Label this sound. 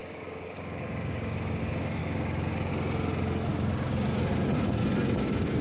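engine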